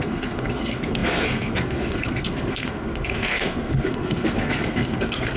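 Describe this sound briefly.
A person eating close to the microphone: biting and chewing.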